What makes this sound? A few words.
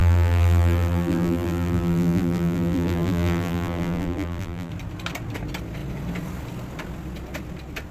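motor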